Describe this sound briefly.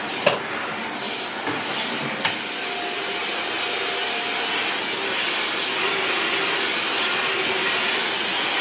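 Shark Powered Lift Away NV681UKT bagless vacuum running steadily in lift-away mode, sucking through the extended dusting brush as it is worked over a desk.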